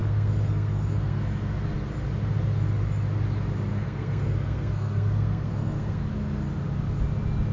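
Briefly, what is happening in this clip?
Outdoor ambience at a bird feeder.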